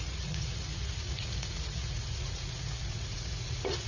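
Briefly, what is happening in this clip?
Sliced onion and ginger sizzling in hot cooking oil in a nonstick pan, a steady frying hiss.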